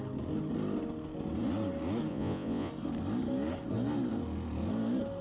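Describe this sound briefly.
Husqvarna TE300 two-stroke single-cylinder enduro engine, revving up and down over and over as the throttle is worked on a trail climb.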